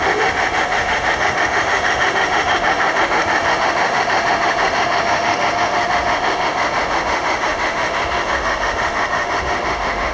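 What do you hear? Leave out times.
Miniature model train running on its track: a steady mechanical hum with a fast, even clatter.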